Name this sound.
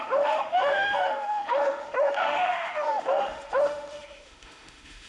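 hounds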